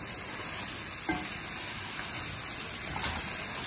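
Grated cabbage sizzling in a hot pot as it is stirred and sautéed with a plastic spoon. Two light knocks of the spoon against the pot, about a second in and again about three seconds in.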